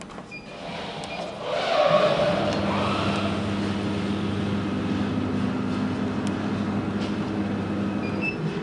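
The CNC plasma cutting machine starts up about two seconds in and runs with a steady hum and hiss, easing off near the end. A short beep from the controller keypad comes near the end.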